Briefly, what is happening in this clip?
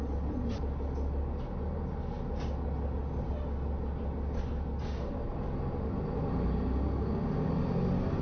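Inside a moving city bus: steady low engine and road rumble.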